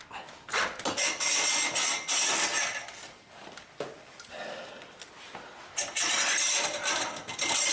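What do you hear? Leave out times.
Cordless drill driving square-drive drywall screws through a grab bar's mounting flange into the wall.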